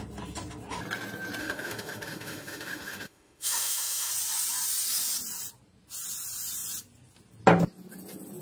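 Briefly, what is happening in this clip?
Aerosol can spraying through a red extension straw onto rusted gun parts in several short hissing bursts. Between the bursts come rubbing and small knocks as the metal parts are handled.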